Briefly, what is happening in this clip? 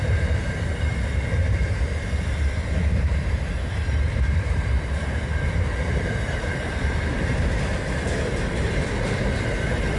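Container freight train wagons rolling past close by: a steady heavy rumble of wheels on rails, with a steady high-pitched tone from the wheels over it.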